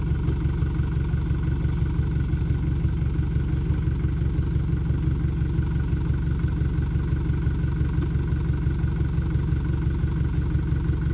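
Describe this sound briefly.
Light cab-over truck's engine idling steadily with a fast, even low pulse.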